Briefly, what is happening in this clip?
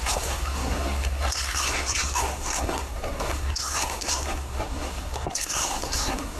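Close-miked eating: repeated crisp crunching bites and chewing of a fluffy white food, over a steady low hum.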